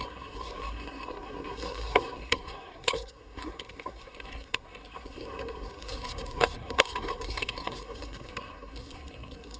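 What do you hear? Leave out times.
Wind buffeting the microphone and bicycles rattling as they roll over dirt jumps, with several sharp knocks over the bumps.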